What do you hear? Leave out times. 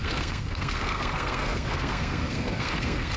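Wind buffeting the microphone and a mountain bike's tyres rolling down a dirt trail, with rattles and knocks from the bike.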